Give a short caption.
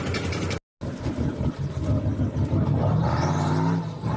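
A six-wheeled off-road truck's engine revving hard as it climbs out of a mud crossing.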